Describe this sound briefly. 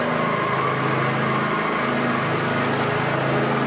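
A ride-on lawn mower's small petrol engine running steadily as it drives along towing a load.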